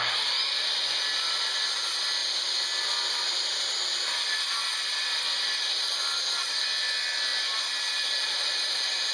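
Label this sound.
circular saw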